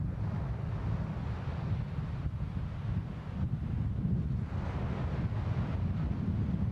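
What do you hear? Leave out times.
Surf breaking on a sandy beach.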